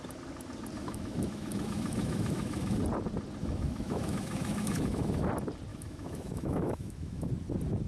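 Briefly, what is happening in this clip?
Suzuki outboard motor running steadily, pushing the inflatable boat along the river.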